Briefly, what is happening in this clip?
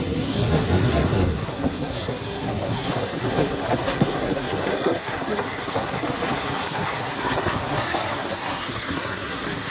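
Taiwan Railway blue-painted non-air-conditioned passenger train running on the line, heard through an open carriage window: a steady rush of wheels on rail and wind.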